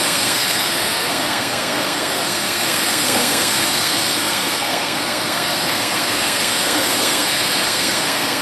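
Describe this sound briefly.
Gravity-feed paint spray gun hissing steadily as compressed air atomises paint onto a car body.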